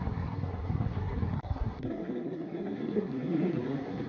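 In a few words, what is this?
engine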